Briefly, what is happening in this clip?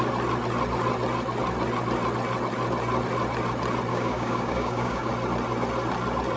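Metal lathe running steadily, spinning a cut ring of steel ATV rim while a ball-bearing roller in the tool post presses on its edge to flare it outward cold, metal spinning without heat. A steady mechanical whir, even in level throughout.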